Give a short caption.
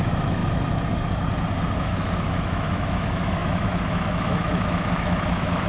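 Diesel engine of a Greyhound motor coach idling with a steady low hum.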